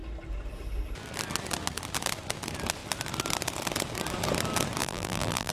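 Ground fountain fireworks spraying sparks with a dense, rapid crackling that starts about half a second in, after a moment of low, muffled underwater rumble.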